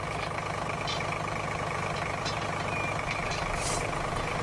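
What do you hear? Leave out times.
A machine running steadily with an engine-like drone.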